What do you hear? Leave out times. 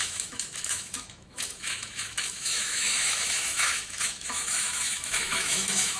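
Scissors cutting parchment paper, with the paper crackling and crinkling as it is lifted and trimmed.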